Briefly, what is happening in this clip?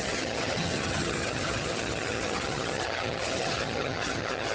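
Steady mechanical running noise, a continuous hum and hiss.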